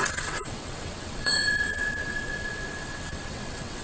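A single bright ding, like a small bell or chime struck once about one and a half seconds in, ringing out with a clear tone that fades over about two seconds. It is preceded by a brief soft noise at the start, with a steady faint hiss underneath.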